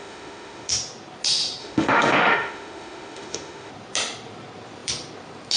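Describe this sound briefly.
Great Eastern Cutlery #77 Northfield slipjoint pocketknife blades opened and closed in turn on two knives, each backspring giving a sharp click or snap, about sixteen in all.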